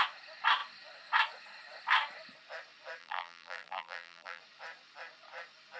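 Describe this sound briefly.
Australian green tree frog (White's tree frog) calling.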